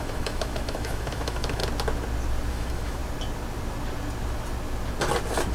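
Light clicks and taps of a plastic paprika shaker being shaken over a steel bowl of raw oxtails, with a short rattling shake about four and a half seconds in.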